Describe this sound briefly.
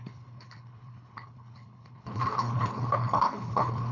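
Clicks, knocks and rattles of small hard objects such as beads and tools being handled and put away while a beading work area is tidied.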